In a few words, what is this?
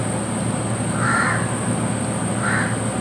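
bird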